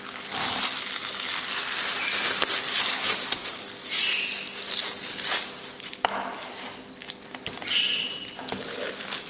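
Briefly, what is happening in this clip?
Thin plastic bag crinkling and rustling as hands unwrap it.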